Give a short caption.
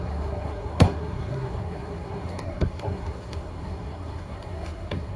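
Coconut roti dough being put down and pressed out flat by hand on a metal plate.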